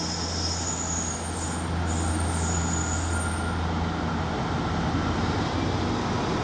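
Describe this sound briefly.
Departing diesel multiple unit, with Class 153 railcar 153354 at the rear, running past.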